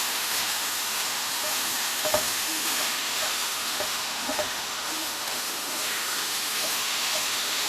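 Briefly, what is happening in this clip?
Ground beef mixture sizzling in a frying pan while it is stirred, the spatula knocking and scraping against the pan now and then.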